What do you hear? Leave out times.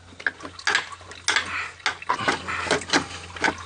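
Irregular metal clinks, knocks and rattles as the Audi 3.0T's supercharger is rocked loose and lifted out of the engine bay with wrench extensions used as handles.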